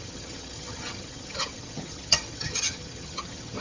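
Flour, onion, celery and garlic sizzling in butter in a nonstick skillet while a wire whisk stirs them, with a few light scrapes and taps of the whisk against the pan. The flour is being cooked in the fat to thicken the sauce.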